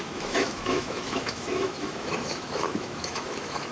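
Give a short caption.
Close-miked eating: chewing and smacking on barbecued pork steak and rice, with sharp mouth clicks and small bites scattered throughout.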